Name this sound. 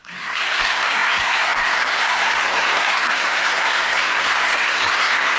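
audience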